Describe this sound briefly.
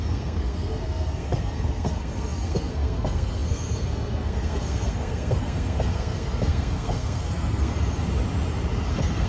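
A departing freight train's wagons and hauled passenger coaches rolling past on the rails.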